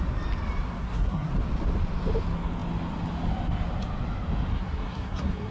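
Outdoor street ambience: wind buffeting the microphone as a low, uneven rumble, with the hum of road traffic running underneath.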